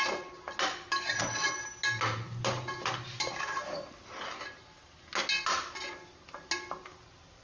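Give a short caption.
Metal spoon scraping and knocking against the sides and bottom of an aluminium pressure cooker while stirring thick masala with mutton trotters. The pot rings after the harder knocks.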